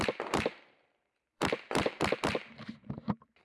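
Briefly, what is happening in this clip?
Rifle gunfire in rapid strings of several shots.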